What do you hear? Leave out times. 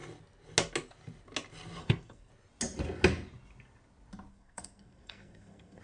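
Clinks and knocks of glass jars and the metal basket head of a vintage Elma watch-cleaning machine, scattered through with some splashing of liquid.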